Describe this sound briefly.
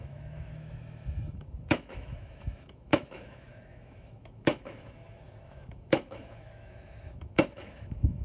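Paslode cordless trim nailer firing nails into new bay-window trim boards.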